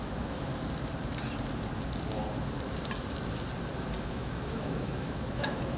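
Food sizzling on a hot cast-iron cauldron-lid grill, with scattered sharp crackles; the loudest comes about halfway through and another near the end.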